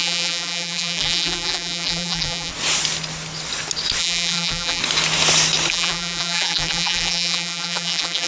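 Small metallic clicks, taps and scrapes as multitool pliers work at the battery contact inside a metal battery tube, in irregular clusters, the loudest about six and a half seconds in. A faint steady low hum sits underneath.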